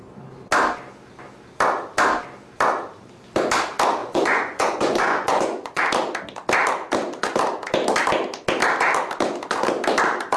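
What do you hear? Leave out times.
Hand clapping from a small group in a slow clap.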